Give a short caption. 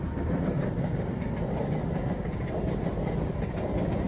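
Mumbai suburban electric local train running at speed, heard from its open doorway: a steady noise of wheels running over the rails.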